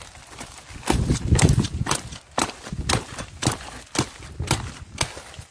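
A white cabbage stalk being hacked through with a blade: a regular run of about eight sharp chopping strikes, roughly two a second, after a short rustle of the leaves being gripped.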